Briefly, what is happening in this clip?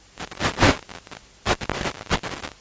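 Steady hiss of static from an analog FPV video receiver's audio channel, which carries no sound of its own.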